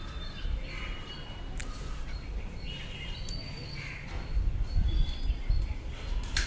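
Birds chirping repeatedly in the background over a steady low rumble of room and street noise. A few sharp clicks come as the helmet's visor is handled, about one and a half, three and a half and six and a half seconds in.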